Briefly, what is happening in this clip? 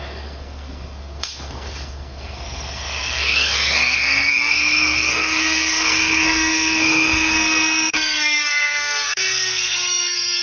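A couple of sharp clicks.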